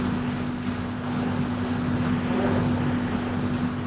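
Open-microphone noise on a web-conference audio feed: a steady hiss with a constant low hum underneath.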